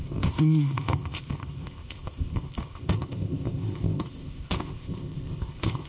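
Steady wind and water noise in a small wooden fishing boat, cut by sharp knocks: one about half a second in and four quicker ones near the end.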